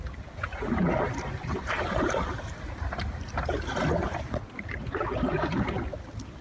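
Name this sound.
kayak paddle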